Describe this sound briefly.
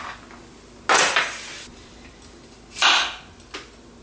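Kitchen knife chopping okra on a cutting board: a few separate knocks.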